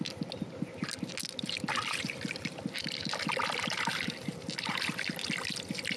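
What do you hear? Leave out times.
Shallow water sloshing and splashing in short bursts as hands scoop through it, over a steady, fast throbbing that runs underneath throughout.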